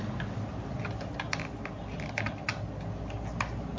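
Computer keyboard keys clicking as a name is typed: short, irregular keystrokes, several a second.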